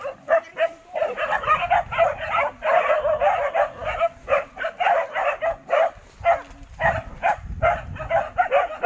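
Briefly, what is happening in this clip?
Hunting dogs barking rapidly and continuously, baying at a wild boar.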